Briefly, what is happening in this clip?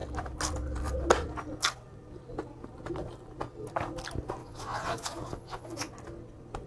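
Close-up eating sounds.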